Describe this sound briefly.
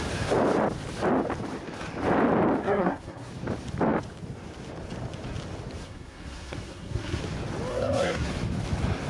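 Wind rushing over the camera microphone while skiing downhill, with skis hissing and scraping through snow in louder surges as the skier turns.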